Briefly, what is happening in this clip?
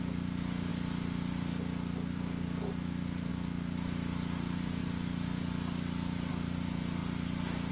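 Pressure washer running steadily with an even drone.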